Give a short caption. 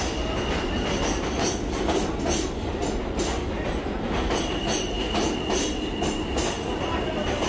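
R160B subway train pulling out of the station and running past at rising speed: a steady rumble of the cars with rapid clicks of wheels over rail joints, and high wheel squeal that comes and goes.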